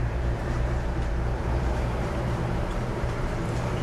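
Steady low machine hum with an even rushing noise over it, unchanging throughout.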